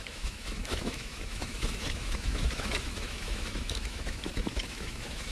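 Mountain bike riding fast downhill over a trail covered in wet leaves and rocks: tyres rolling through the leaves, with constant clattering and rattling from the bike, over a steady wind rumble on the microphone.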